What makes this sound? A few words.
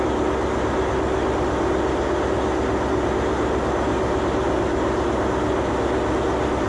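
train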